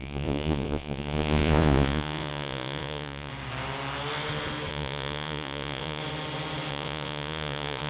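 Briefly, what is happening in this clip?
Ideafly IFly4 quadcopter's brushless motors and propellers buzzing in flight, heard from its onboard camera as a steady multi-tone hum.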